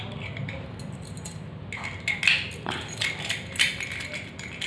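Metal padlock and its keys being handled: scattered light metallic clicks and clinks, starting about two seconds in.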